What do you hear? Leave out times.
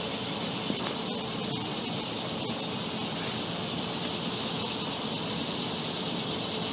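Steady, high-pitched chorus of insects droning evenly in the background.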